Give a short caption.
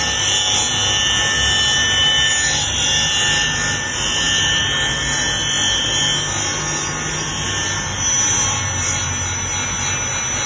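KD 305 portable miter saw for aluminium, its motor running and its blade cutting aluminium profile.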